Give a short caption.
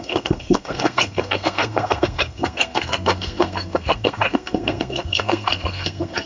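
Wet mouth sounds of eating abalone in chili oil: chewing, lip smacks and sucking, many quick clicks close together throughout.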